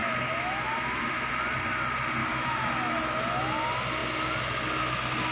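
Fire engine siren wailing, its pitch rising and falling slowly, about one full rise and fall every three seconds.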